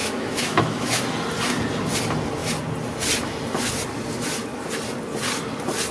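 A cloth wiped over the skin of a plucked duck in short rubbing strokes, about two a second, with one sharp click about half a second in.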